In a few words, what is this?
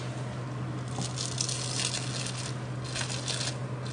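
plastic wrap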